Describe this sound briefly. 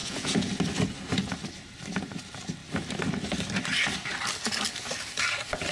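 Irregular clicks, knocks and rubbing from hand work on a car's plastic mud guard: a socket wrench on its screws and the plastic guard being handled and pulled from the fender liner.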